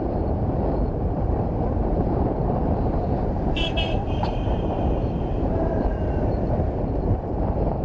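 Steady engine, road and wind noise of a vehicle being ridden on, heard from its roof, with a short vehicle-horn toot about three and a half seconds in as another vehicle passes.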